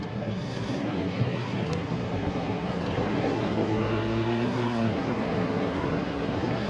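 Steady noise of road traffic on a busy street, with a faint pitched hum that comes and goes about halfway through.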